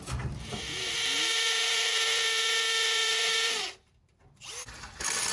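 Cordless drill driving a screw into a stainless-steel access-door frame, its motor running at a steady pitch for about three seconds and then stopping abruptly. A loud rustling noise follows near the end.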